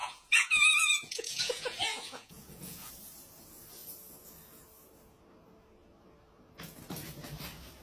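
A small dog barking in a quick string of high-pitched yaps over the first two seconds or so, then only a low background until a further burst of sound near the end.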